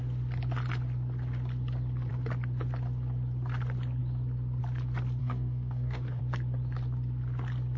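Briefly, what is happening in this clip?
A boat's machinery running with a steady low hum, with scattered light clicks and ticks over it.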